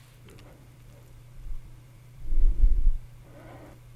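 A pause with a steady low electrical hum throughout, and a brief low rumble about two and a half seconds in.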